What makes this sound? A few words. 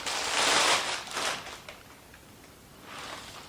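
plastic bag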